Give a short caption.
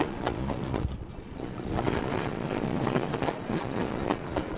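Freight train of container cars passing a few feet away, its steel wheels rolling on the rails in a steady, loud rolling noise.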